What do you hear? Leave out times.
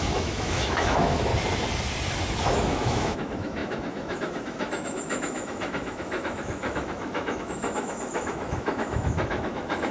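Steam locomotive hauling a train of carriages hard up a gradient toward the listener, its exhaust beats coming in a fast, even rhythm and growing steadily louder as it nears.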